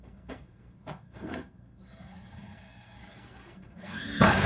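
Power tool running in short bursts: a few knocks, then a fainter stretch whose pitch rises and falls, then a loud burst of about a second near the end.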